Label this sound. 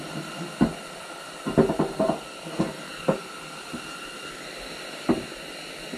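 machine parts handling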